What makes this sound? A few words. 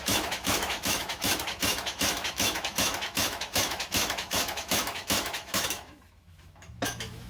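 power hammer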